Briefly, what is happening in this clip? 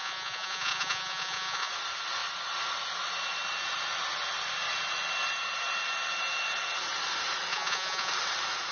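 TOCMOC T185 cordless stick vacuum running with its motorised carpet brush head: a steady high-pitched motor whine over a rush of airflow as the head is pushed across carpet.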